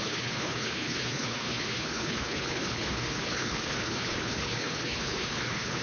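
Steady rumbling hiss with no distinct events.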